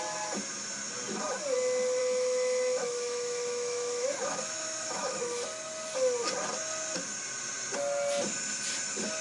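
Stepper motors of a Sherline 5400 CNC mill, driven by a TB6560 controller, whining as the axes move. Each move holds a steady tone for a second or so, then slides or steps to a new pitch as the motors speed up, slow down and change direction. The loudest stretch comes about one and a half seconds in.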